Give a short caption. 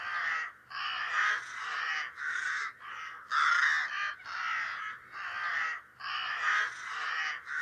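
Harsh, crow-like cawing.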